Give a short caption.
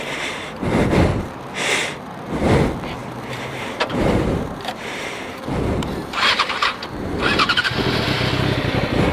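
A few thumps and rustles.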